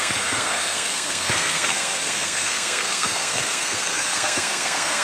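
Steady rush of water pouring and splashing into a pool, with small sloshing ticks of water moving around a swimming polar bear.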